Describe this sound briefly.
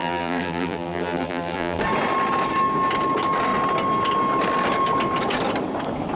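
A two-foot-gauge steam train of wagons rolling past on a curve, wheels clicking over the rail joints.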